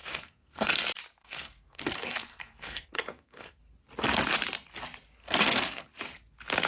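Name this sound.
slime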